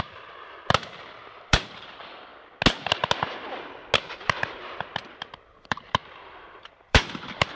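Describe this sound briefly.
12-bore over-and-under shotguns firing at driven game birds in a rapid string of shots. Several loud close reports stand out among many fainter shots from other guns down the line, and each report rolls away in an echo.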